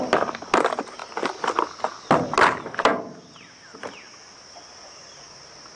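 Clear plastic tackle box being handled and opened: a quick series of sharp plastic clicks and knocks from the latches, lid and trays, which stops about three seconds in. After that only a steady high hiss and a few faint chirps remain.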